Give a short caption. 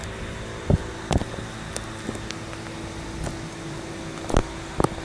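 About eight short, sharp knocks and taps at irregular intervals over a steady background hiss.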